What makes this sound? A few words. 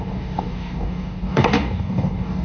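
knock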